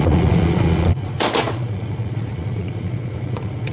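Steel pick clicking and scraping against a cut bearing outer race as it is pried out of a tractor's front-axle portal housing: a few sharp metallic clicks in the first second and a half, the loudest about one and a half seconds in, then only faint ticks. A steady low hum runs underneath.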